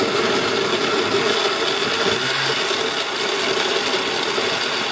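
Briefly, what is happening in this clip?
Oster countertop blender running steadily at speed, its motor and blade pureeing chopped tomato, onion and garlic with a cup of water into a liquid salsa.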